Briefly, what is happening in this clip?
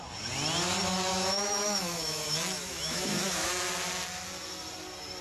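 DJI Phantom 3 Standard quadcopter's electric motors and propellers spinning up and lifting the drone off.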